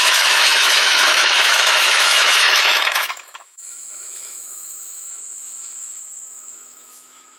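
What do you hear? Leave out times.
Metal tools and sockets clinking and clattering on a concrete floor as they are picked up and handled.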